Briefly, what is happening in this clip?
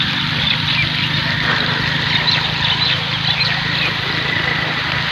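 Countryside outdoor ambience.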